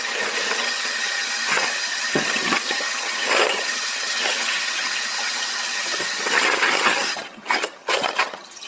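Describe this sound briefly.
Tap water running steadily into a stainless steel sink and a plastic bowl as small engine parts are rinsed.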